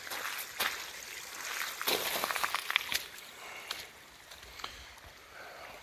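Storm runoff flowing in a thin sheet across an asphalt road and trickling over its broken, washed-out edge, with a few short scuffs scattered through.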